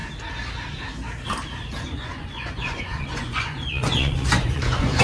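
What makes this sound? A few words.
junglefowl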